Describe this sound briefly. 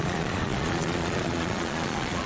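Steady low rumble of road traffic and an idling tour bus.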